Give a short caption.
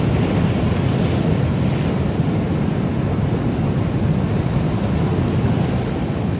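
Sea surf breaking over shore rocks: a steady, even rush of waves and foam.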